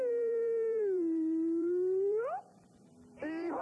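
A young man's voice holding one long, drawn-out sung note in a comic chant. The note slides down in pitch, then sweeps sharply upward and breaks off a little past halfway. After a short pause, choppy singing starts again near the end.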